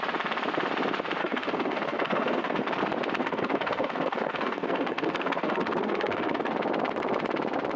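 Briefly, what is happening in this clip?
Loud, steady helicopter engine and rotor noise heard inside the cabin of a small Robinson helicopter in cruise flight.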